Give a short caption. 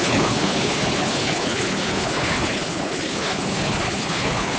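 Storm wind and heavy seas breaking against a large ship, a steady loud rushing noise, with a low steady hum underneath.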